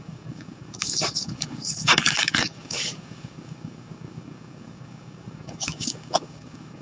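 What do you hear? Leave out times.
Baseball cards being handled and slid against one another, making faint scattered rustles and clicks.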